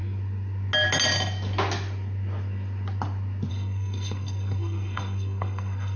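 A metal sieve clatters and clinks as it is set down against a glass bowl about half a second in. Then come light scattered taps and scrapes of a spatula stirring flour in a mixing bowl, over a steady low hum.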